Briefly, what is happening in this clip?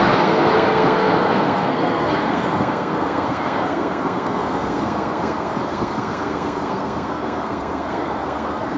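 Boeing 747-400 climbing out after takeoff, a low engine rumble with gusts of wind on the microphone.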